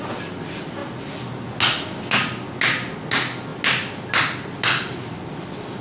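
Seven sharp slapping pops from hand-percussion massage strikes, evenly spaced about two a second.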